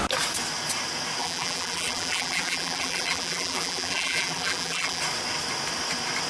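Pen scratching faintly on paper in short strokes while drawing, over a steady hiss with a thin high tone. Two clicks come about half a second in.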